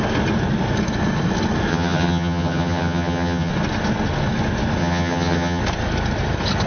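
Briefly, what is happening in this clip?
Cessna 172's piston engine and propeller running steadily at low power after landing, heard from inside the cockpit as the plane rolls out and turns off the runway. A deep, even drone.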